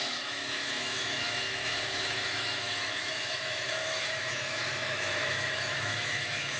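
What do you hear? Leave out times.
Woodworking machines working black cherry, in a run of separate shots whose sound changes abruptly several times.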